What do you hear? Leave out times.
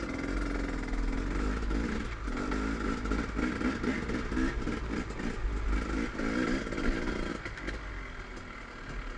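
The 2013 KTM 300 XC-W's two-stroke dirt-bike engine revving up and falling back over and over with the throttle while being ridden.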